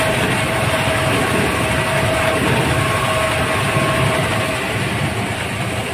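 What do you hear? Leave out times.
Plastic film washing line running: motors turning a screw and paddles that churn shredded plastic bag film, a steady mechanical din.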